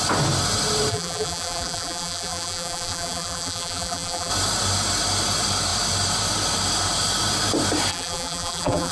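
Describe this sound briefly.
Steady low hiss of a lit gas hob burner under a wok as cooking oil goes in.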